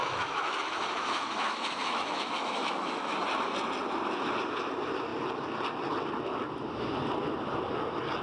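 Red Arrows' BAE Hawk jets flying past in formation: a loud, steady jet roar whose pitch drops gradually as they go by.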